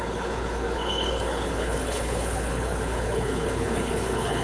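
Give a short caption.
Steady low rumble of an M7 commuter railcar heard inside its small restroom, with a few sharp knocks and several short hissing bursts on top.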